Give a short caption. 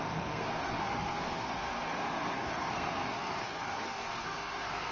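Jet engines of an Airbus A320 at takeoff thrust during its takeoff roll: a loud, steady rushing noise with a thin high whine.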